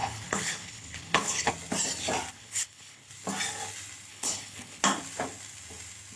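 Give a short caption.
Metal spoon scraping and stirring diced potatoes and chopped drumstick pods around a metal kadhai, in irregular strokes, with the sizzle of the vegetables frying without water underneath.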